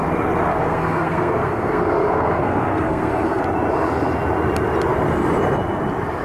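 Steady drone of low-flying military aircraft overhead: a four-engine C-130-type tanker's turboprops together with the rotors of two HH-60G Pave Hawk helicopters flying in formation with it.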